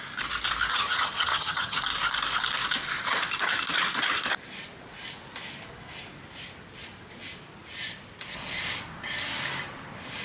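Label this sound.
paintbrush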